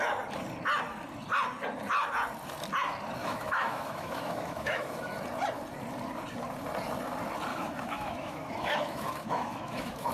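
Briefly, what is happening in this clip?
A pack of small terriers, Scottish terriers among them, yapping and barking in quick, overlapping barks that come thick and fast.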